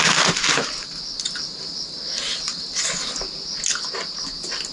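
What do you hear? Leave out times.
Eating by hand from a steel plate: chewing, with fingers mixing food against the plate and small clicks.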